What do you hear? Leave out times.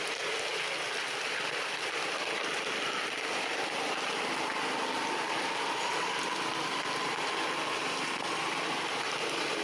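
Outdoor ambience: a steady hiss scattered with light crackles and clicks.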